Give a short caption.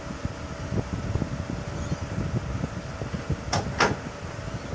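HarbourCat catamaran ferry's engines running with a steady hum over a low rumble.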